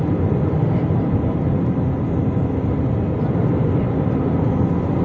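Airbus A320neo cabin noise heard from a window seat over the wing during descent to land: a steady, loud rush of engine and airflow with a low hum.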